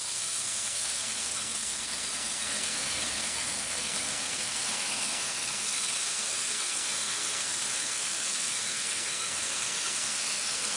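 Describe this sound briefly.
AFFF foam fire-suppression system discharging through the nozzles in a Cat D10 bulldozer's engine bay: a steady hiss of pressurized spray.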